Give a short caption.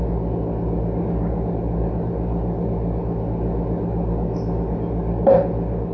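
A drinking glass set down on a glass tabletop.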